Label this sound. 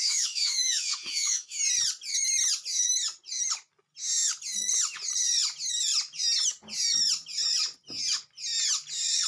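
shrike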